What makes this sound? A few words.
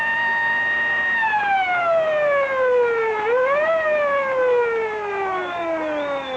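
siren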